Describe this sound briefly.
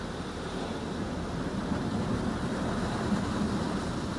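High-pressure water jets of a LaserWash touchless automatic car wash spraying the car's windshield and body, heard from inside the cabin as a steady rushing spray. The spray washes the soap foam off the glass.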